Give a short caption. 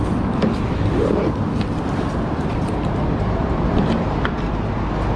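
Steady outdoor road-traffic noise with a few light clicks, among them the key working the motorcycle's fuel-cap lock; no engine is running.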